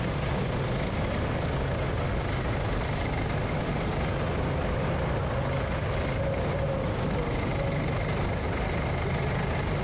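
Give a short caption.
Go-kart's small engine running steadily under racing throttle, heard from on board the kart.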